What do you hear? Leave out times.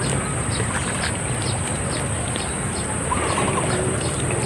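Water sloshing and splashing as a man wades and scoops a hand net through shallow muddy water, with a few faint bird chirps over a steady high-pitched whine.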